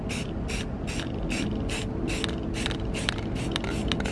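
Aerosol can of black spray paint sprayed through a paper stencil in quick short bursts, about three to four hisses a second.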